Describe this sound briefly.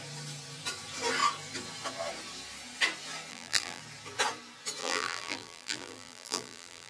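A metal ladle stirs vegetables in masala in an aluminium pressure cooker over a steady sizzle of frying.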